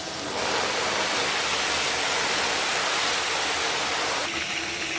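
Hot oil sizzling loudly as a wokful of leafy greens deep-fries and is stirred with a wire skimmer. The sizzle drops suddenly about four and a half seconds in.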